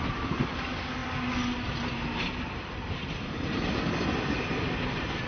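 TBA commuter train passing close by: a steady rumble of its wheels on the rails as the carriages roll past.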